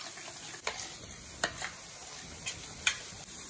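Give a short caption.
Boondi batter dripping through a perforated ladle into hot oil in a kadai, sizzling steadily, with a few sharp metal clicks as the ladle scrapes and knocks against the perforated ladle while pushing the batter through.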